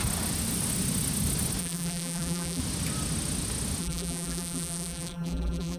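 Outdoor ambience: wind rumbling on the microphone under a steady high-pitched buzz, which cuts off about five seconds in.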